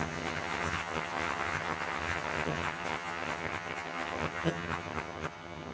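Crowd applauding, a dense patter of many hands clapping that thins out near the end.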